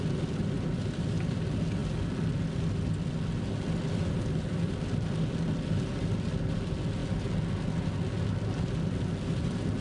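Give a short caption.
Steady engine and road noise of a moving car, heard from inside the cabin.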